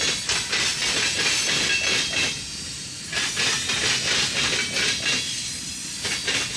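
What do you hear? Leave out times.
Freight tank cars' wheels clattering across a railroad diamond crossing in a steady stream of clacks.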